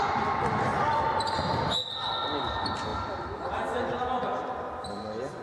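Youth basketball game on a wooden gym floor: a bouncing ball and running feet, with players' shouting voices and short high squeaks, echoing in a large sports hall. The noise drops abruptly about one and a half seconds in.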